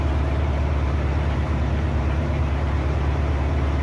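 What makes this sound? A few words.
boat engine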